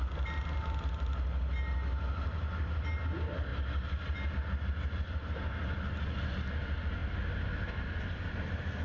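Amtrak GE P42DC diesel locomotive and its passenger coaches pulling out: a loud, steady low rumble of the V16 diesel working, mixed with the rolling of the cars, easing a little near the end.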